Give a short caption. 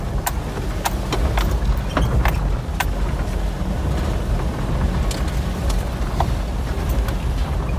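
Jeep driving over a rough off-road dirt track: a steady low engine and road rumble.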